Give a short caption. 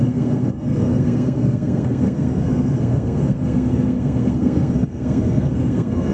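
Cabin noise of a jet airliner climbing after takeoff, heard from inside at a window seat: a loud, steady low drone from the engines and airflow, with a thin, steady high whine over it.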